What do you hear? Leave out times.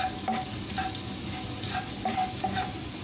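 Chopped garlic sizzling in hot oil in a non-stick wok, stirred with a metal ladle that taps and scrapes against the pan now and then.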